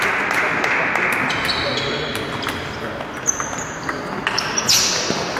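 Table tennis balls clicking off bats and tables in a large sports hall with several matches going on, over a steady hall din. The clicks come irregularly, with a louder sharp hit about five seconds in.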